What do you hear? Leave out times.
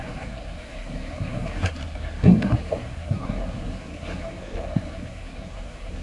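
Underwater ambience recorded by a submerged GoPro: a steady low rumble with irregular knocks and thumps.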